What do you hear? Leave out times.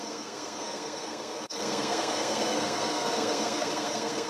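Boxford metal lathe running, its drive giving a steady hum.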